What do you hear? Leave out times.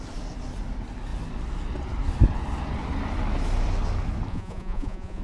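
Residential street traffic.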